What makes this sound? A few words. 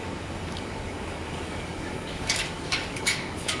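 clinks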